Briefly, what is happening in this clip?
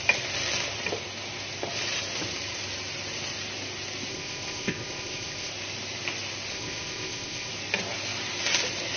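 Tomatoes sautéing in a black wok, sizzling steadily while a wooden spatula stirs them, scraping and tapping against the pan again and again.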